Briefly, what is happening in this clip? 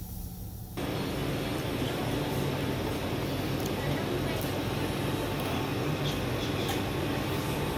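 Busy restaurant room sound: indistinct background chatter over a steady low hum.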